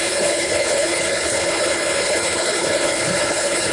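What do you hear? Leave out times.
Small handheld 300 W heat gun running steadily, its fan and motor giving a constant hum with a steady whine, blowing hot air onto an SD card.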